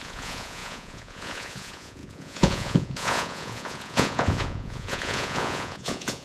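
Rustling handling noise of tent gear being set up on an aluminium jon boat, with a few sharp thunks and knocks against the hull in the middle.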